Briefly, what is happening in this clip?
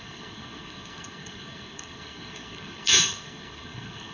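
Scissors cutting thin fabric.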